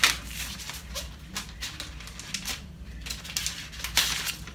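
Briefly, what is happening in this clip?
Translucent protective wrap crinkling and rustling as it is handled and peeled off a new MacBook Air, with irregular sharp crackles and rustles.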